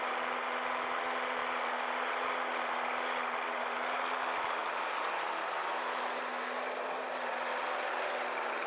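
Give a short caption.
Briggs & Stratton 625EX single-cylinder lawn mower engine running at a steady speed, its pitch holding level with no rise and fall, so it is no longer surging.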